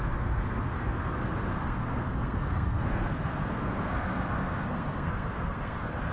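Wind buffeting the camera microphone on open water: a steady rumble and hiss.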